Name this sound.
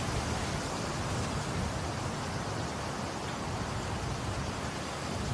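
wind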